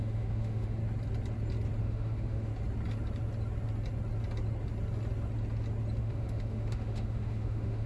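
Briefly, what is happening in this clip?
Older John Deere combine running in the field while cutting oats, heard from inside the cab.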